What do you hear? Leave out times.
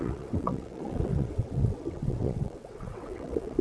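Water rushing and splashing along the hull of a sailing yacht under way, with wind buffeting the microphone in irregular gusts.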